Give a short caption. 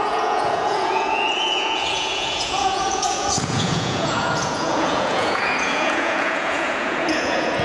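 Futsal play echoing in a large sports hall: the ball being kicked and bouncing on the wooden floor, with players calling and shouting throughout.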